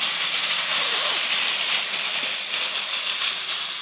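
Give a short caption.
Battery-powered toy trains running on plastic track: a steady whirring of their small motors and gears with the wheels rattling along.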